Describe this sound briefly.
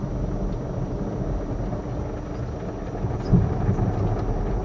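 Automatic car wash heard from inside the car's cabin: a steady low rumble of the wash machinery and water on the body.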